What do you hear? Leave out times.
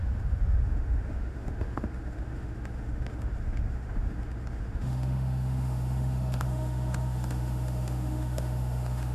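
Mini excavator's diesel engine running as it works, with a few sharp knocks.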